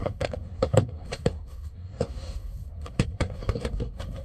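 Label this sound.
spoon in bowl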